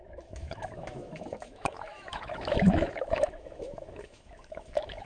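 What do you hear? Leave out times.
Muffled gurgling and bubbling of lake water around a camera held underwater, with irregular small clicks.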